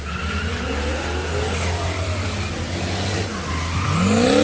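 Semi-truck tractor unit doing burnout doughnuts: its engine revs while the spinning rear tyres squeal and smoke. The engine pitch sweeps up and down near the end.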